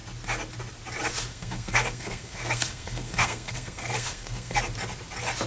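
Medium steel Bock nib of a Schon DSGN Pocket Six fountain pen writing fast on lined paper. Each stroke gives a short scratch, about two a second. The nib is well tuned for fast writing and keeps up without trouble.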